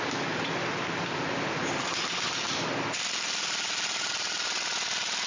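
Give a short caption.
Air impact wrench hammering on the screw of a bearing puller, pulling a carrier bearing off a GM 10-bolt differential carrier.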